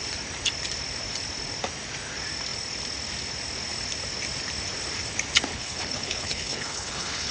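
An insect trilling steadily at one high pitch, with a short break about two seconds in, stopping near the end. A few small sharp clicks fall across it, the loudest about five seconds in.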